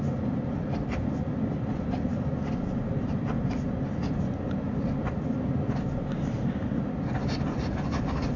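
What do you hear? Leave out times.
The fine nib of a Hong Dian fountain pen writing on paper, heard only as faint, scattered scratches. The nib is smooth, writing quietly with little sound coming from it. A steady hum from a room air conditioner runs underneath and is the loudest sound.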